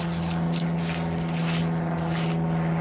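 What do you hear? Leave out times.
A steady, even machine hum, with light rustling and soft footsteps over it.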